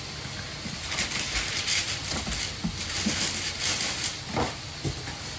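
A cat's paws scrabbling and tapping on a cardboard box: faint scratchy rustling, then a handful of short dull knocks in the second half, the last one the loudest.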